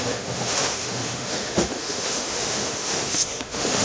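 Soft rustling of bedding and a pillow as someone shifts and settles in bed, with a few light knocks and a steady hiss.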